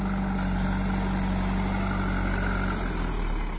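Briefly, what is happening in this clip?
Diesel engine of a JCB 3DX backhoe loader running, revving up in several surges and dropping back to a lower note between them as the loader lifts, drives and tips its front bucket of soil.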